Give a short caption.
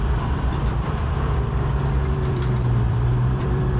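Engines of vintage crawler-mounted cable power shovels running steadily under load while digging.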